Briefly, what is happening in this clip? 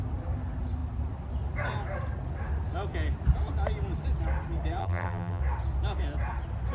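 Boxer-beagle mix dog yipping and whining, many short calls bending in pitch one after another, over a steady low rumble.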